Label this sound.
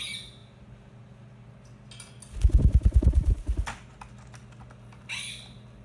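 parakeet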